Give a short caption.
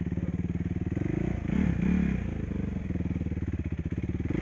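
Suzuki RMX450's single-cylinder four-stroke engine running on and off the throttle.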